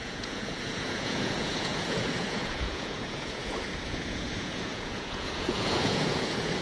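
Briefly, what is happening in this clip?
Black Sea surf breaking and washing over a pebble-and-boulder beach: a continuous wash of water that swells louder several times as bigger waves come in.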